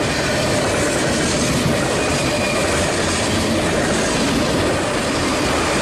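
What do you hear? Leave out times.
Freight cars of a passing mixed freight train rolling by close at hand: steel wheels clatter over the rail joints with a high, steady wheel squeal over a continuous rumble.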